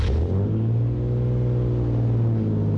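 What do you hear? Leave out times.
Nissan 370Z's 3.7-litre V6 starting for the first time after a high-flow catalytic converter install.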